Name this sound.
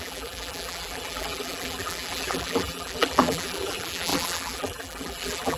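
stirring pot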